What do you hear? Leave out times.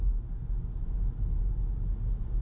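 Steady low rumble of a Subaru car's engine and tyre noise heard from inside the cabin while driving along at an even pace.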